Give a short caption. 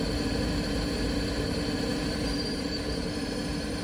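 Radio-controlled model construction machinery running.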